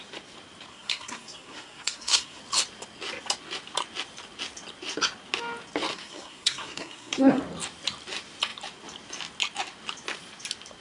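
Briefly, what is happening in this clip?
Close-miked eating sounds: chewing, biting and slurping spicy noodles and fried chicken leg, heard as many sharp, wet, irregular mouth clicks.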